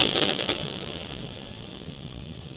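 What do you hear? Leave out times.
Aerial firework shells bursting.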